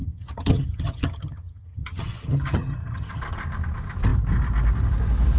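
A few knocks and clatter, then a boat engine's low rumble building from about halfway in and cutting off suddenly near the end.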